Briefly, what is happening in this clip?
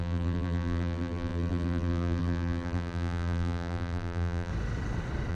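Honda CRF motorcycle being ridden: engine running under a steady low rumble of road and wind noise, with a faint whine that rises and falls slowly in pitch.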